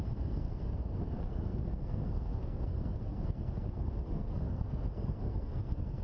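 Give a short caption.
BMW touring motorcycle cruising at a steady speed, heard as an even rush of wind and road noise over the bike-mounted microphone, with no clear engine note or change in pace.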